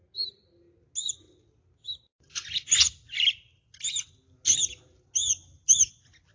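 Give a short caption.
Budgerigars chirping.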